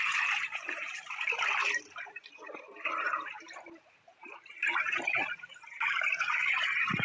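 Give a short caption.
Washing a steel cooking pot at a tap.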